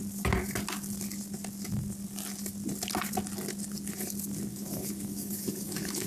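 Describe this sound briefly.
Hands crushing and crumbling balls of gym chalk in a heap of chalk powder: soft powdery crunching with scattered sharp cracks.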